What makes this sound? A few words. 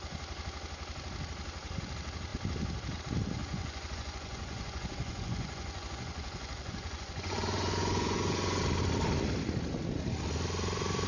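motorcycle engine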